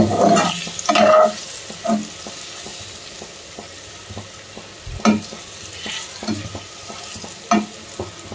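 Hard-boiled eggs frying in oil spiced with turmeric, chilli powder and garam masala, with a quiet sizzle. A utensil stirs and turns them, knocking sharply against the pan several times, most clearly about five and a half and seven and a half seconds in.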